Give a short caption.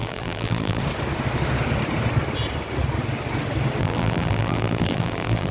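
Road traffic on a busy multi-lane city street: cars and light trucks passing, a steady low engine and tyre rumble.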